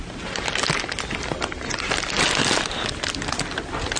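Rustling and crinkling with scattered short clicks and knocks.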